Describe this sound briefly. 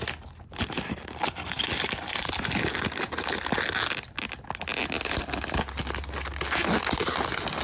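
Clear cellophane wrap on a perfume box being torn and crinkled off by hand.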